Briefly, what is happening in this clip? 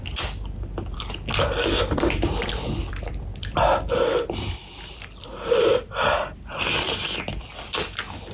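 Close-miked eating sounds from a person chewing rice and fish curry: wet chewing and lip smacks with crunchy bites throughout, many short irregular clicks.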